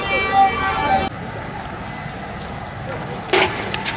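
Voices calling out in the first second or so over steady background noise, then a single sharp bang with a brief echo about three and a half seconds in.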